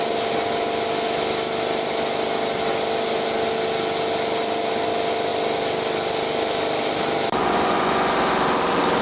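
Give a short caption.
High-speed multi-needle quilting machine running steadily, its rows of needle heads stitching quilted fabric in a continuous mechanical hum.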